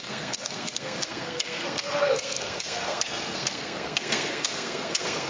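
A knife or cleaver chopping on a wet wooden cutting block as a tuna is broken down. The knocks are sharp and irregular, about two or three a second.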